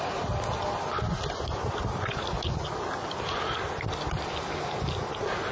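Handling noise from a handheld camera: irregular soft thumps and small clicks over a steady background hiss.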